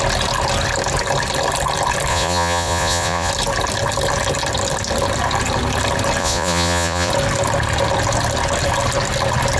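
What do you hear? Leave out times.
Small tabletop waterfall fountain running steadily, thin streams of water trickling from pot to pot and splashing into the shallow basin below.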